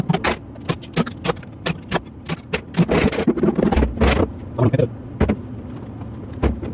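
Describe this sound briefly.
Metal engine parts and bolts clicking and clattering against a steel shop cart and engine stand during an engine teardown.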